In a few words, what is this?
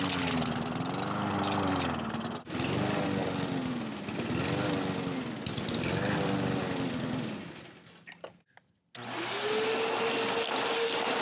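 small engine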